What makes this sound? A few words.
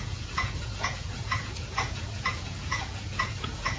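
parking sensor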